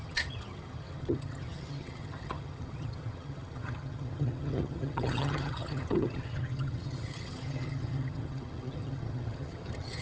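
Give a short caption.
Handling sounds in a plastic kayak: a scattering of short knocks and clunks from gear and the spinning rod and reel against the hull. Under them runs a steady low hum.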